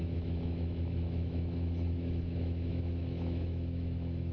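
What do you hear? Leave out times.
Steady drone of a Piper PA-34 Seneca II's piston engines and propellers heard inside the cockpit in flight, a deep hum with a constant low pitch.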